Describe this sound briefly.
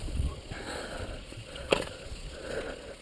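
Downhill mountain bike rolling over a rough dirt track.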